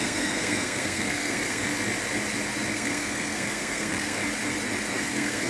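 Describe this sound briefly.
Electric blender with a motor unit mounted on top of the jug, puréeing gazpacho with added water to thin the thick paste.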